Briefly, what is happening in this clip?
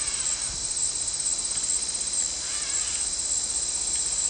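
Steady, high-pitched chorus of crickets and other insects.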